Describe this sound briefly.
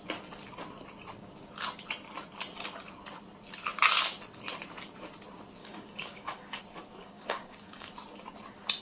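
Close-miked eating by hand.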